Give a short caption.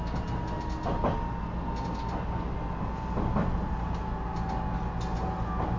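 Onboard running sound of a JR East E129-series electric multiple unit: a steady low rumble from wheels on rails.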